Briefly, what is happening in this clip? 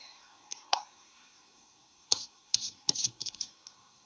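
Fingers tapping on a tablet's touchscreen.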